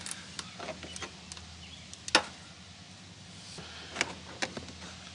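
Plastic interior trim on a Jeep Wrangler JKU being pried off by hand, its clips popping and the plastic clicking and snapping several times, one snap sharper than the rest a little under two and a half seconds in. A steady low hum runs underneath.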